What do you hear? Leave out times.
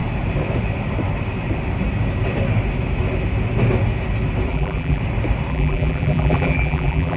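JR Kyushu BEC819 series DENCHA battery-electric train running along the track, a steady rumble of wheels on rail with a faint steady hum and occasional light clicks.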